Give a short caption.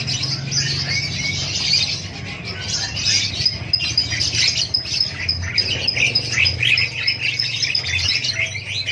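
Many caged lovebirds chattering, a dense chorus of overlapping high chirps and squawks with no pause.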